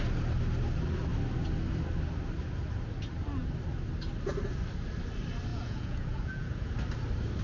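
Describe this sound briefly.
Street traffic.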